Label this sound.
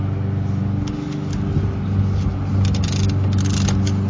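ratchet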